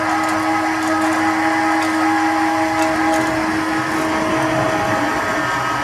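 Electric hoist motor running steadily under load, lifting a heavy four-jaw lathe chuck of over half a metre across: a loud, even whine over a hum.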